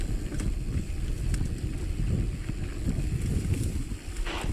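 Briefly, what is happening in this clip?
Mountain bike rolling fast down a dirt and rock singletrack, picked up by a camera mounted on the bike or rider: a steady rumble of wind on the microphone and tyres on dirt, with frequent clicks and knocks from the bike rattling over rocks.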